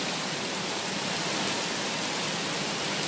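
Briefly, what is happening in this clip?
Heavy rain falling while floodwater rushes and cascades down concrete steps and ledges, a loud, steady rush of water that keeps up without a break.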